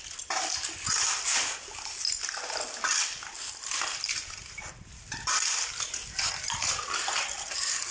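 Shovels scraping over a concrete floor as a pile of soil, sand and unshredded trash (plastic bags, cans, bottles) is turned over by hand, in repeated irregular strokes with rattling of the rubbish.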